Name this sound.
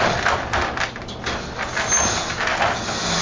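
dog crate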